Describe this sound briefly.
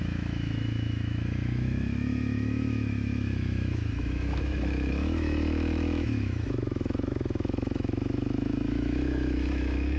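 Motorcycle engine running under way on an off-road trail, its pitch rising and falling several times as the rider opens and closes the throttle.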